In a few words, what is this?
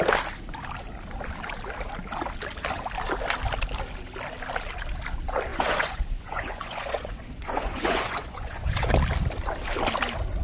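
water splashing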